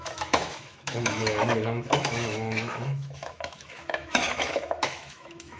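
A metal ladle stirring chicken feet in a stainless steel pot, clinking and scraping against the pot's side several times.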